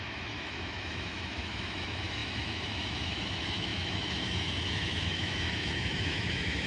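EU07 electric locomotive running light during shunting, passing with a steady rumble of wheels on rail and motor noise. A higher hiss builds up toward the end.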